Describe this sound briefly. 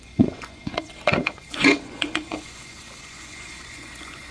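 Biting and chewing Hadir dried jujube sweets: scattered sharp crunchy bites.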